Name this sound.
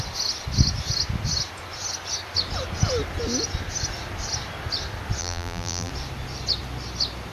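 insect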